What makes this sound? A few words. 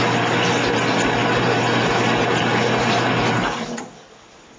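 running water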